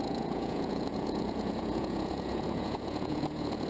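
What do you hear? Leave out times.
Go-kart engine running hard under load. Its pitch rises and falls repeatedly as the kart speeds up along the straights and slows for the corners.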